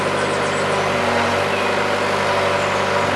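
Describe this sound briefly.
Bobcat 430 compact excavator's diesel engine running steadily at a constant speed, its pitch shifting slightly a couple of times.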